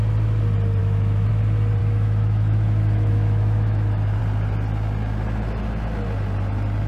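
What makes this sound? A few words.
diesel engine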